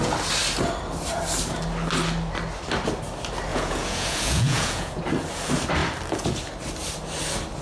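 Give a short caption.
Large cardboard shipping boxes being shoved and bumped together on a tile floor: scattered knocks and scrapes.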